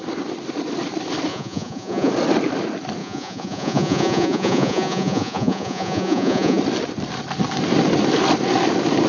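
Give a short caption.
Wind rushing over a phone's microphone while skiing downhill, mixed with skis sliding and scraping over packed snow.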